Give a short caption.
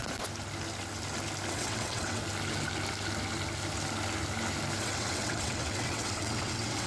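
A metal spoon scrapes and clinks against a metal pot as chunks of beef in thick gravy are stirred, in scattered short strokes over the first two-thirds. Underneath, the curry sizzles and simmers over the flame with a steady low hum.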